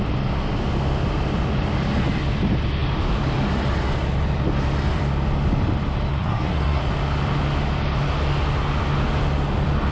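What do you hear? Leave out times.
Motorcycle engine running steadily on the move, under a constant rush of wind and road noise.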